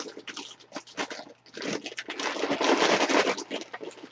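Plastic snack bag crinkling and rustling as it is handled and hands reach inside it, loudest about midway.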